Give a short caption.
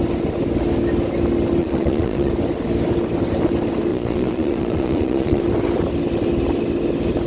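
Small open motorboat's engine running steadily at cruising speed, a constant hum over the rush of water along the hull.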